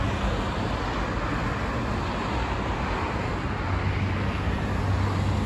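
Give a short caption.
Road traffic noise, a steady wash of passing cars that gently swells and fades.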